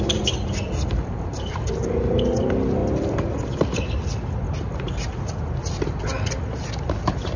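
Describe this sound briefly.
A doubles tennis rally on a hard court: short sharp pops of racquets striking the ball, spread unevenly, with the scuff of shoes.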